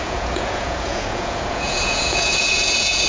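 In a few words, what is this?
compressed air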